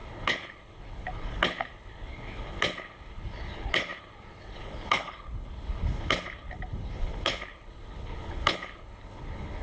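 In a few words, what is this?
axe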